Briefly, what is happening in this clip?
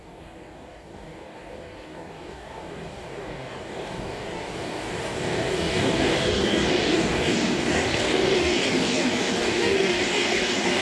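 ICE high-speed train approaching and passing at speed.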